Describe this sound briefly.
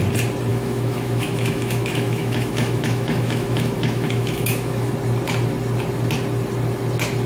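Small scattered clicks and ticks of a screwdriver and wire being worked into the terminals of a selector switch.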